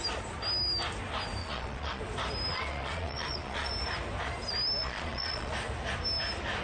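Distant steam locomotive working as it approaches, its exhaust beats coming about two to three times a second, with short high squeaks over them and a steady low rumble underneath.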